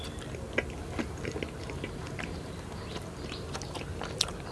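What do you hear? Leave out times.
Close-miked chewing of soft, sticky daifuku (mochi rice cake).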